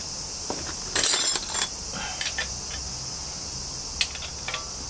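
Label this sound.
hand tools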